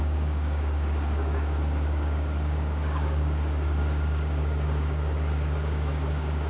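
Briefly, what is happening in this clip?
Komatsu GD525A motor grader's diesel engine running steadily under load with a low drone as the grader works, its blade pushing a windrow of soil.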